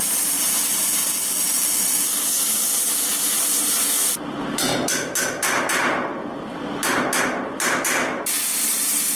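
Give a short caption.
MIG/MAG welding arc crackling and hissing as it welds sheet-metal hull seams. It comes in several runs of short stitch-weld bursts.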